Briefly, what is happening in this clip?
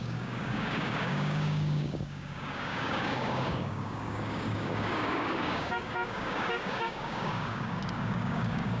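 Road traffic heard from a moving car.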